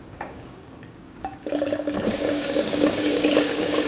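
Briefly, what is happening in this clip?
A few light clicks.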